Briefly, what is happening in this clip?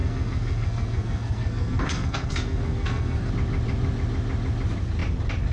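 Backhoe's diesel engine running steadily with a fast, even chug, its note shifting slightly now and then as the hydraulics lift and lower the load.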